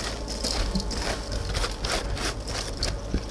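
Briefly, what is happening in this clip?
Crisp fried pieces rustling in a woven bamboo basket and rattling as they are tipped into a metal wok, many small clicks and rattles.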